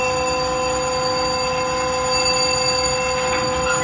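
Steady electric alarm sounding in the engine room of an Alco FA-1 diesel locomotive while its diesel is still shut down before start-up, one continuous multi-pitched ring or buzz.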